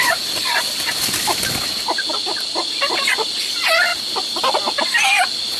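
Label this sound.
chicken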